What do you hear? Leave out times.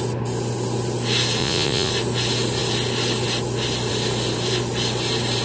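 Airbrush spraying metallic paint onto a black-primed spoon: a hiss of air and paint in several bursts as the trigger is worked.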